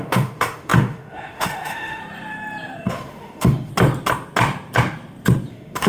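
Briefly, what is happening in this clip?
Cleaver chopping on a wooden board in uneven, irregular strokes.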